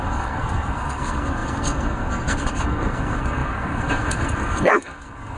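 A dog barks once, loudly, about four and a half seconds in, with a second bark starting right at the end, over a steady low background noise.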